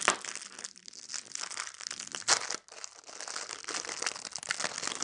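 A fortune cookie's plastic wrapper being crinkled and torn open by hand: continuous irregular crackling with a few louder sharp crackles.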